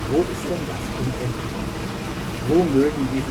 Berlin, Gardens of the World, Japanese Garden - stones
tourguide explains why the stones in a Japanese garden are placed in a particular way and what certain grooves on the stones represent.